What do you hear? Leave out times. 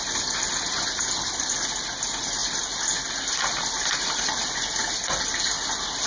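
A steady rushing hiss, with a few light clicks and clinks of a knife and a metal butter dish as a block of butter is unwrapped, cut and set in the dish.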